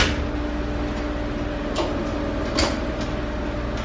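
Aluminum storage-cabinet hardware clicking and clacking as a cabinet door or slide-out is unlatched and opened: a sharp clack at the start, then four lighter scattered clicks, over a faint steady hum.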